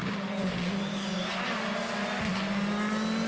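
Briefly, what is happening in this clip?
Ford Fiesta rally car's engine at high revs, accelerating as it comes close.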